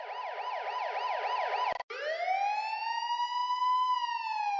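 Emergency vehicle siren: a fast yelp of about four sweeps a second, broken off with a click about two seconds in, then a slow wail that rises for about two seconds and begins to fall.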